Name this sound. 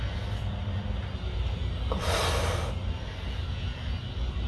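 breathing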